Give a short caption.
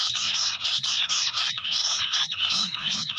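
Bush quail calling in a loud, dense chorus of rapid chirps, a quail hunting call used to lure the birds.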